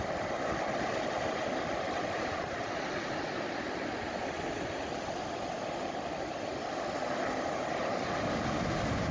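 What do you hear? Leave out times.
Steady wash of surf breaking on a beach, choppy wind-driven waves.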